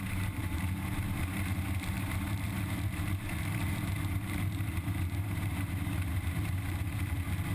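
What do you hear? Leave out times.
A 1991 Mazda Miata's stock-exhaust 1.6-litre four-cylinder engine running hard on track, heard from inside the cabin with a steady low drone.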